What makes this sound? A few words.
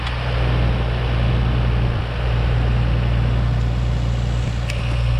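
car engine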